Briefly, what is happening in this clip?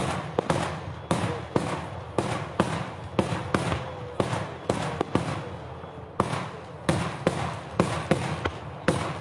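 Daytime aerial fireworks.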